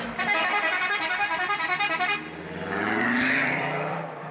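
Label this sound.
exhaust horn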